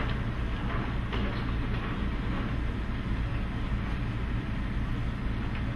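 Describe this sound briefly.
Work noise of a concert gear load-out.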